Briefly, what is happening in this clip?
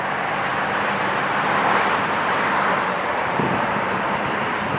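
Motor vehicle running: a steady low engine hum under a rushing noise that slowly grows louder.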